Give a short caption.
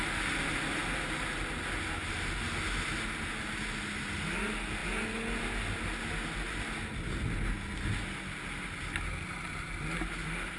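Snowmobile engine running at speed, its pitch rising and falling with the throttle, over rushing wind noise on the helmet microphone.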